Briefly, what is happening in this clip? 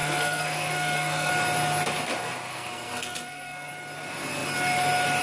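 Fakir Darky upright vacuum cleaner running, a steady motor whine and suction hiss as the floor nozzle is pushed over laminate and tile.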